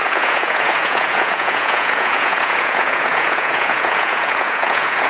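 Steady applause from many people clapping at once, an even, continuous patter that holds at one level throughout.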